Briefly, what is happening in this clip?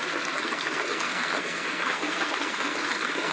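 Shallow rocky forest stream running with a steady rush of water.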